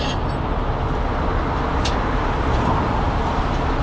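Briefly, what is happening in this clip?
Heavy truck's diesel engine running steadily.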